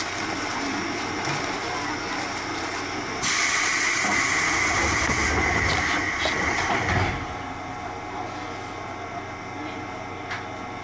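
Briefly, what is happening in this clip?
Interior sound of a JR 201-series electric train, recorded in a MoHa 200 motor car: steady rumble of the car on the rails.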